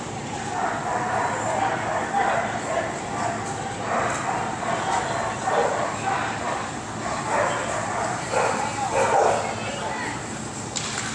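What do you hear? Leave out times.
A small dog barking repeatedly in short bursts while running an agility jumpers course, over background talk from people around the ring.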